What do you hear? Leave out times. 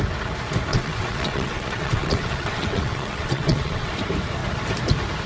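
Heavy monsoon rain falling hard on a car's roof and windshield, heard from inside the cabin: a dense, steady low rumble with scattered sharp ticks of single drops striking close by.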